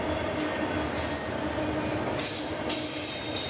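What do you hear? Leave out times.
Loaded double-stack intermodal well cars rolling past, steel wheels on rail making a loud, steady rumble with a constant hum. Brief high-pitched wheel squeals come and go throughout.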